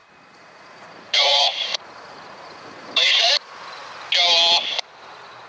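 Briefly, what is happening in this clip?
Railroad radio chatter heard over a scanner: short transmissions of train-crew voices, each starting and stopping abruptly, with quiet gaps between them.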